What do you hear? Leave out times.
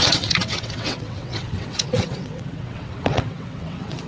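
Dry straw burning, with scattered sharp crackles and pops.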